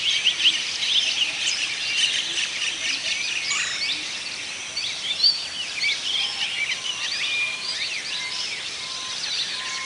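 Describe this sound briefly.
A chorus of many birds chirping and singing at once, a dense overlapping chatter of short high notes.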